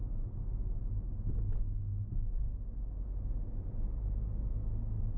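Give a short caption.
A car driving at a steady speed, heard as a steady deep rumble of engine and tyres on the road with a faint constant hum.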